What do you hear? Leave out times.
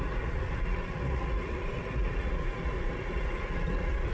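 Car's engine and tyres running with a steady low rumble, heard inside the cabin as it moves slowly through a car park.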